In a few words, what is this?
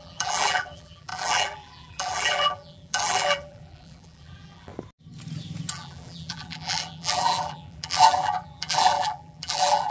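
metal file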